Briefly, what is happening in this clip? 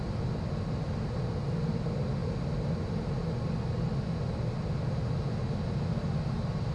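Steady low rumble inside an Airbus A380's flight deck on final approach: airflow and engine noise at an even level throughout.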